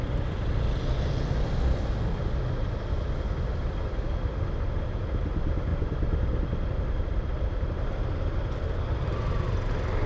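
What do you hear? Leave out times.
Motorcycle engine idling, stopped in a traffic jam, with the steady low noise of the surrounding traffic.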